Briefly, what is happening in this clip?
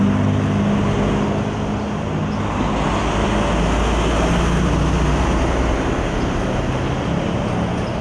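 A motor vehicle driving past.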